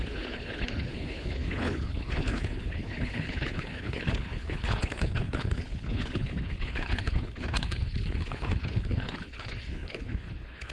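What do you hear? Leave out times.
Mountain bike descending a dusty dirt trail at speed: wind buffeting the action camera's microphone, tyres rolling on loose dirt, and frequent rattles and knocks from the bike over bumps.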